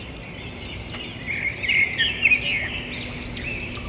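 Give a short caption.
Wild birds singing and chirping.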